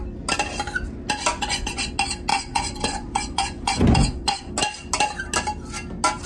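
Spoon stirring a casserole mixture in a dish, clinking against the sides at about three strokes a second, with one dull thud midway.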